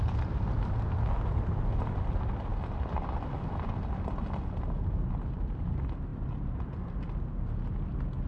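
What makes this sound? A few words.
wind noise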